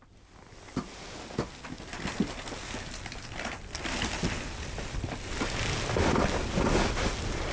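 Wind buffeting the fabric walls of a pop-up ice shack, a rustling, pattering noise with scattered light taps and knocks. It starts faint and grows steadily louder.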